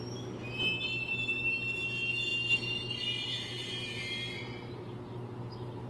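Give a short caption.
Steel wheels of a GO Transit bilevel commuter train squealing as it rolls along the station platform.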